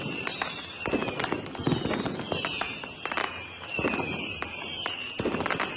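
Fireworks crackling and popping in rapid, irregular sharp bangs, over a high wavering whistle.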